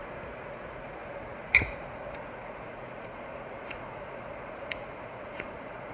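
A drinking glass set down with one sharp click about one and a half seconds in, followed by a few faint ticks, over a steady low hum.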